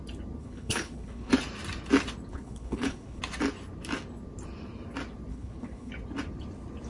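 A person chewing a crunchy tortilla chip, the One Chip Challenge chip, with faint mouth-close crunches. There are about ten irregular crunches, closer together at first and growing sparse after the middle.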